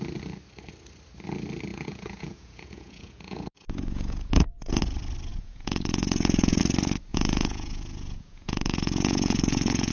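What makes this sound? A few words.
cat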